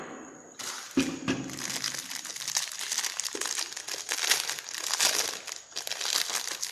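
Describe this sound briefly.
Plastic clicks, snaps and knocks from a modular switch plate and its switch modules being handled.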